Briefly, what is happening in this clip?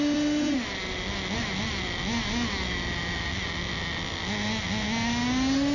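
A few light clicks.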